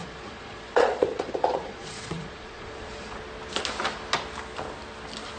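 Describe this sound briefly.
Scattered handling sounds of a plastic decor transfer sheet being peeled and pressed onto a mirror: light rustles and knocks.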